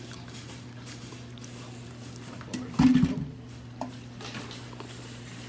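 Steady low electrical hum from the aquarium racks' pumps and lights. One sudden loud sharp sound, lasting about half a second, comes about three seconds in, with a smaller click about a second later.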